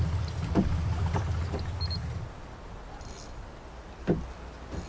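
A low rumble aboard a small fiberglass skiff cuts off about halfway through. A few short knocks are heard, the loudest a little before the end.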